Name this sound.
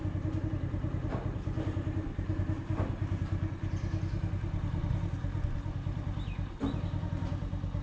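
motorcycle engine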